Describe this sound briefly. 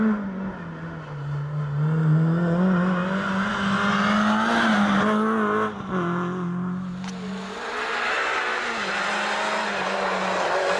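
Renault Clio RS rally car's four-cylinder engine revving hard on a stage, its pitch climbing in long pulls and dropping at each gear change.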